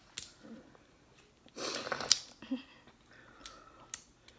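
Seafood shells being cracked and peeled by hand: a few scattered snaps and clicks, with a longer crackling burst about two seconds in.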